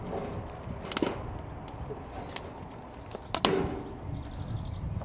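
A few sharp wooden knocks and clacks as sticks are handled and fed into a metal wood-fire box, the loudest a little after three and a half seconds in.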